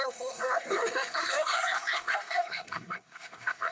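Excited voices laughing and shrieking in rapid bursts, with a short lull about three seconds in.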